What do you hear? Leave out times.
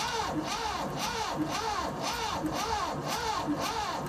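1967–68 GMC pickup engine being cranked by the starter, turning over but not firing.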